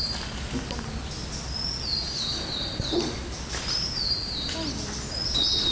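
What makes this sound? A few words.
bird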